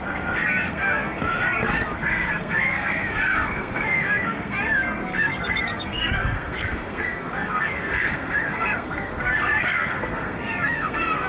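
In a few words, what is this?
gull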